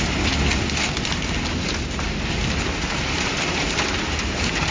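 Heavy rain pouring down in a steady hiss, with a low rumble underneath.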